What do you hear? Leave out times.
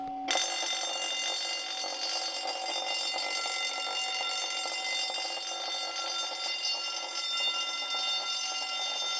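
Gentex GB10-24 10-inch vibrating fire alarm bell ringing in alarm, set off by a smoke detector.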